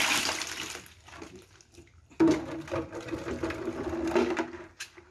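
Water and fish pour out of a plastic bucket into a plastic mesh basket, splashing for about a second. About two and a half seconds in, a sudden buzzing rattle with a steady hum starts, with a sharp knock just before it stops.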